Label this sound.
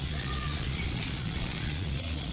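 bird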